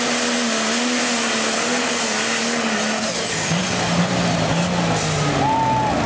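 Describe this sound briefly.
Diesel pickup truck engine running flat out under heavy load while pulling a weight-transfer sled.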